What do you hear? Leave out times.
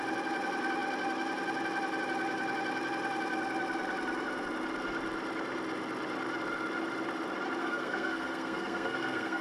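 The drive motor and gears of a 1/6-scale radio-controlled Hummer H1 give a steady whine as it tows a model helicopter.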